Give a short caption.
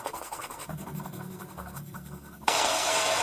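Small steel revolver parts click as they are set down and handled on a table.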